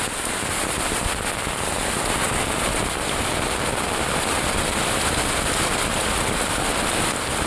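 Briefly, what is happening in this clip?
Heavy rain pouring steadily, a dense unbroken hiss of rain falling on leaves, ground and paths.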